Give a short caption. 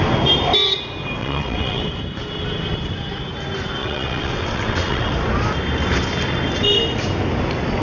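Busy city street traffic.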